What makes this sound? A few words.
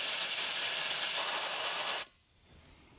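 tyre deflation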